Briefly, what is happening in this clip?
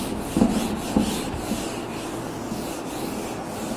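Whiteboard eraser wiped back and forth across a whiteboard: a steady rubbing hiss in quick repeated strokes.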